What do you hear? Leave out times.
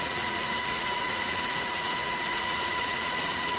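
Steady helicopter noise as heard aboard the aircraft filming from above: an even roar with a constant high whine.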